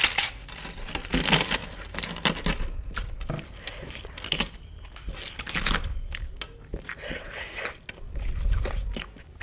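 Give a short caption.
Close-up eating sounds: a mouthful of kadhi-soaked rice being chewed wetly.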